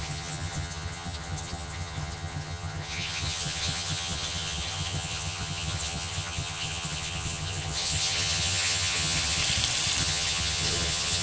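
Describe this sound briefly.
Marinated chicken strips sizzling in hot oil on a ridged grill pan.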